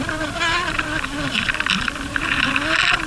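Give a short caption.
Underwater audio from a camera towed in the river: a faint whine that wavers up and down in pitch, under bursts of hiss and crackle from water rushing past.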